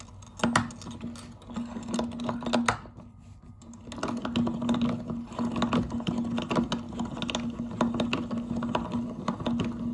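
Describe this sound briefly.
Aluminium meat grinder working chocolate-coated choco pie through its auger and perforated plate: the mechanism runs with constant clicking and crackling as the chocolate shell and sponge cake are crushed.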